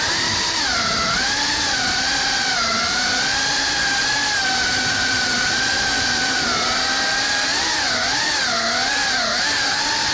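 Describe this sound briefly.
FPV drone's brushless motors and propellers whining under a steady rushing hiss, the pitch swooping up and down with the throttle.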